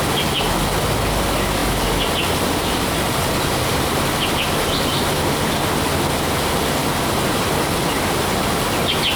桃米橋, 桃米里 Puli Township - Next to the stream
Bird calls, Next to the stream
Zoom H2n MS+XY
Nantou County, Puli Township, 桃米巷68號, 30 April 2015, 13:28